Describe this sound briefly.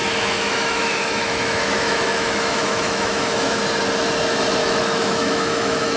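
Table saw running and cutting through a glued-up wood block pushed on a sled, a loud, steady sawing noise throughout.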